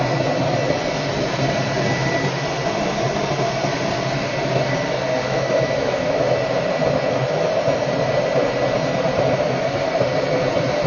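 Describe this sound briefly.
Homemade used-oil stove burning with air forced in through its feed pipe: a steady rushing roar of fire and air.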